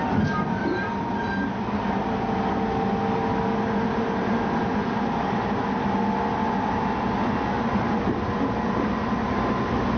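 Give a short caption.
Tobu 20050 series GTO-inverter electric train running steadily between stations, heard from inside the motor car.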